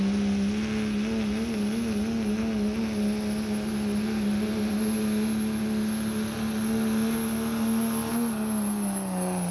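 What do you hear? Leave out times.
Diesel Dodge Ram pickup pulling a sled at full throttle, its engine held high with a wavering pitch over a high turbo whistle.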